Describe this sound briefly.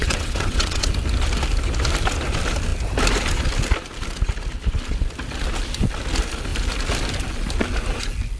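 Wind rushing over the action camera's microphone and mountain bike tyres rolling over a dry dirt trail, with rapid clicks and clatter from the bike over bumps.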